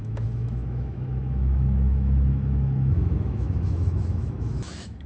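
Low droning rumble with a steady hum, loudest through the middle, then two short hisses of an aerosol vinyl sealer spray can near the end.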